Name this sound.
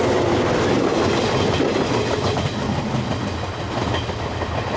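train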